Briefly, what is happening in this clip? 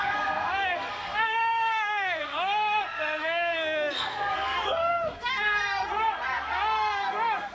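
A crowd of young voices shouting and chanting almost without a break, the high-pitched voices rising and falling, with only brief lulls.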